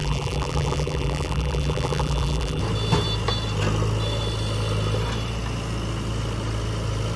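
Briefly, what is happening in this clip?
Diesel engines of a JCB 3DX backhoe loader and a Sonalika DI tractor running steadily with a constant low hum.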